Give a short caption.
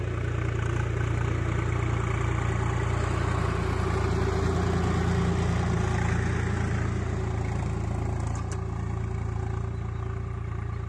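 Swaraj 744FE tractor's three-cylinder diesel engine running steadily under load, dragging a plank leveller over ploughed soil.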